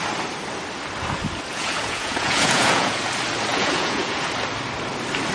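Small waves washing in over shallow water at a sandy shore: a steady rushing that swells a little about two and a half seconds in.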